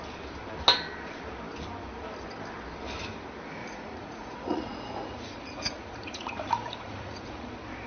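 A few light clinks and knocks of kitchen dishes, a steel plate and a glass bowl, the loudest about a second in, over a steady low hum.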